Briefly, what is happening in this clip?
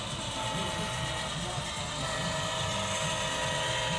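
Model train of two CSX AC4400CW diesel locomotives approaching along layout track: a steady mechanical running and clicking with a low rumble, growing louder as the locomotives draw near.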